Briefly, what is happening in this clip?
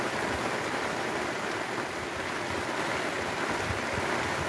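Heavy rain pouring steadily onto open water around a boat, a dense even hiss.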